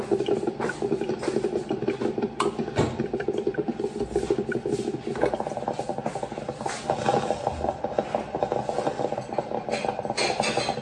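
Drip coffee maker brewing, with a continuous rapid, uneven gurgling and sputtering that shifts higher in pitch about halfway through.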